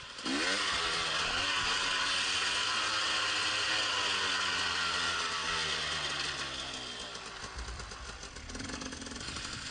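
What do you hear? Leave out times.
A 2014 KTM XC-W 250 two-stroke dirt bike engine being ridden, revving up and down with the throttle so its pitch rises and falls again and again.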